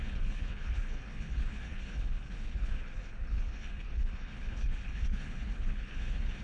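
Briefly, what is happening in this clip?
Alpine coaster sled running down its steel rail track: the wheels rumble and rattle over the rails with frequent short knocks, and wind blows on the microphone.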